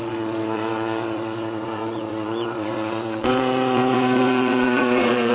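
Zenoah G-45 two-stroke petrol engine of a large radio-control model biplane running steadily in flight, heard from the ground. About three seconds in, the drone jumps abruptly louder and its pitch shifts.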